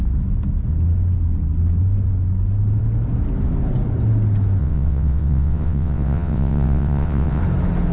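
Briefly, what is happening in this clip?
Subaru Forester SJG's engine driven hard through a rally sprint stage on ice. The revs keep rising and falling.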